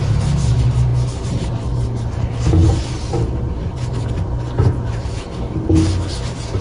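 Crochet hook working chunky acrylic yarn: soft rubbing and scraping of yarn on hook, with a few light knocks about two and a half, four and a half and five and a half seconds in, over a low steady hum.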